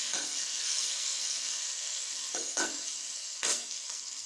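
Masala-coated elephant foot yam pieces deep-frying in hot oil, a steady sizzle, with a few light knocks of a utensil against the pan.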